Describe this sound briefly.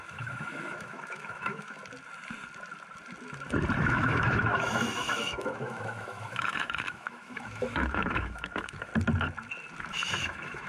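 Scuba regulator breathing heard underwater.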